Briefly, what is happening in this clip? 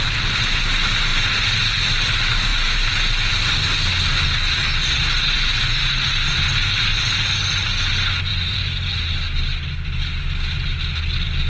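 Volvo 700/900-series sedan driving at road speed: a steady engine hum under a loud, even rush of wind and tyre noise.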